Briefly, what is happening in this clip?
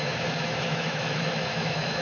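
Steady whine of a carpet-cleaning extraction machine running.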